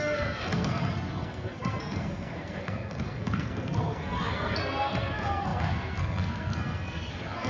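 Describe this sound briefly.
A basketball being dribbled on a hardwood gym floor, its bounces thudding under indistinct voices and shouts from players and spectators that echo around the gymnasium.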